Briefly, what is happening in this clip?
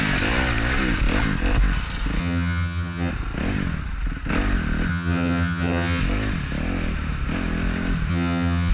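Kawasaki KX250F four-stroke single-cylinder dirt-bike engine running at low, shifting revs, with clattering and knocks from the bike over the rough track.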